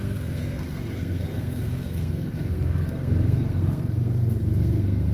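Low rumble of a motor vehicle's engine running, growing steadily louder over the few seconds.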